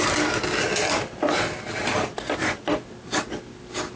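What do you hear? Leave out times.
Stiff-bristled brush scrubbing a foaming cleaner over an old oak tool-box panel: faint, irregular scratchy strokes of bristles on wood, with short pauses between them.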